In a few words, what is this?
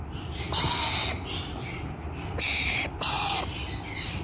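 lory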